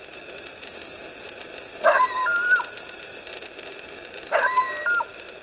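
Dog giving two drawn-out, wavering yelping calls a couple of seconds apart, then a shorter, broken call near the end, over a steady hiss.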